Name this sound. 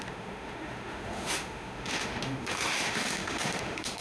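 plastic packaging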